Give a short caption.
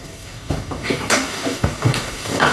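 Irregular clicks, knocks and light rattles of plastic and metal parts being handled while a backpack sprayer's spray lance and hose are fitted.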